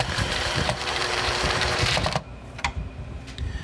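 Small cordless drill/driver running, driving a screw to fasten the piece that holds the fence charger's circuit board down. It stops about two and a half seconds in, and a few light clicks follow.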